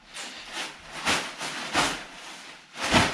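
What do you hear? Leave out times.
Nylon fabric of an MSR Advance Pro 2 tent rustling and swishing in repeated bursts as it is shaken and handled with its poles.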